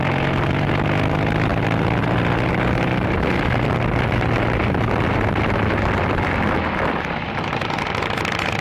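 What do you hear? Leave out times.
Triumph Bonneville's parallel-twin engine heard from on board while riding, over rushing wind and road noise.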